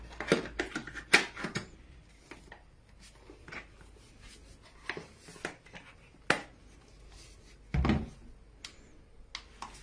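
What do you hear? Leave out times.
Hands handling plastic soap containers and a soap dispenser: scattered clicks, knocks and rubbing.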